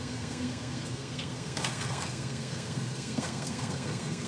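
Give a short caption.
Battered chicken deep-frying in hot oil in a cast-iron cauldron: a steady sizzle over a low hum, with sharp clinks of a wire strainer and metal ladle against the pot.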